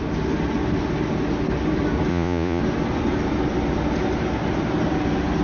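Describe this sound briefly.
Machinery of a maxi jumbo roll tissue production line running steadily: a dense mechanical hum and rumble with several constant tones.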